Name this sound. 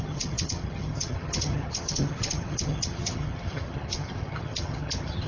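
hummingbird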